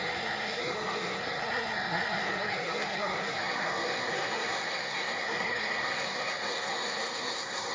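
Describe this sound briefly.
Milling machine spindle turning a twist drill as it cuts down through a cast steel part, a steady scraping grind of the bit in the metal over the machine's running hum.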